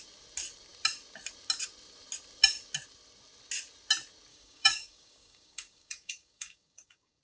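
Metal spoon stirring peanuts in a small stainless steel pan, clinking and scraping against the pan about twice a second. The stirring stops about four and a half seconds in, and a few lighter, higher clicks follow near the end.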